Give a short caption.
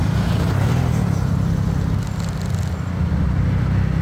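Motorcycle riding through city traffic: a steady engine rumble under wind and road noise, with other vehicles around.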